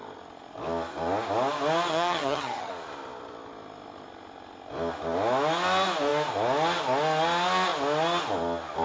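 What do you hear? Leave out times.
Two-stroke chainsaw cutting into a thick overhead tree limb: five bursts of full throttle, each climbing quickly, holding high and dropping back to idle between cuts.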